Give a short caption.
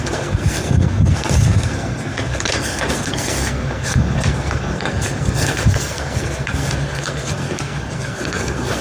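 Brown khaki (kraft) paper rustling and crackling as hands fold and handle a paper bag, with irregular sharp crinkles throughout.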